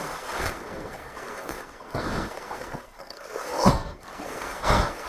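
Water and mud sloshing and splashing as a stalled bike is pushed through a waterlogged pit, in uneven surges about once a second.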